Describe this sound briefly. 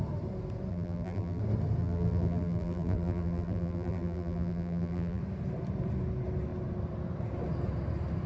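City bus running, heard from inside the passenger cabin over a low rumble.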